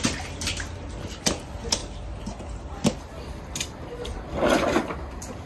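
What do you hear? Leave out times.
A child's rubber wellies splashing through a shallow puddle on wet paving stones.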